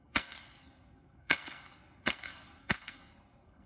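Suppressed AR-style rifle firing four shots at an irregular pace, each a sharp crack with a short trailing echo. The reports are subdued enough to be likened to a pellet gun.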